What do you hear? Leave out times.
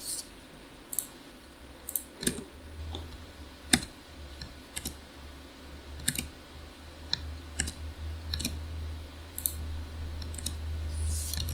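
Typing on a membrane computer keyboard.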